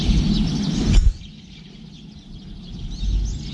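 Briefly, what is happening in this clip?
Small birds chirping again and again over a low rumble.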